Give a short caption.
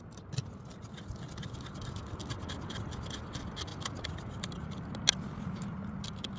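Hand screwdriver turning a screw through a metal rail clip into a wooden tie: faint scratching and scraping of steel on steel.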